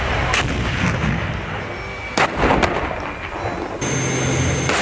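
Tank cannon firing: several sharp, heavy reports over a low rumble, with two shots in quick succession around the middle. From about four seconds in, a steady low hum of machinery runs under them.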